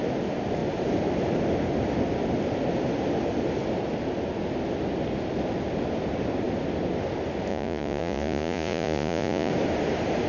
sound of the waves, At the seaside
Zoom H2n MS+XY
Taitung County, Taiwan, 8 September 2014